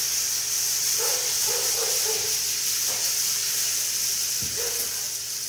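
Tall wooden rain stick tipped up, its pellets trickling down inside in a steady rushing hiss that thins out near the end.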